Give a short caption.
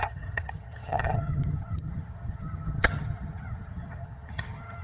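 Goose-like honking calls repeating throughout.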